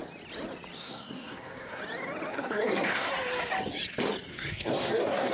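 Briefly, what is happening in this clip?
Traxxas X-Maxx RC monster truck's brushless electric motor and drivetrain whining, rising and falling in pitch with the throttle in repeated bursts.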